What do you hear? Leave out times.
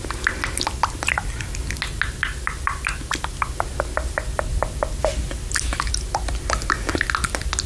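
Close-up mouth sounds from silent mouthing of words (the ASMR 'fishbowl effect'): a steady stream of wet clicks, lip smacks and tongue pops, with no voiced words, over a low steady hum.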